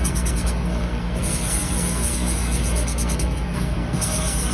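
Felt-tip marker rubbing on paper as polka dots are coloured in: quick short strokes for the first second or so, then longer stretches of steady back-and-forth scribbling.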